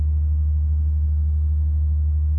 Rhein, Köln Deutz, Germany - ship engine, multiple drone
passenger ship idling at the landing stage, deep engine drone
(Sony PCM D50, DPA4060)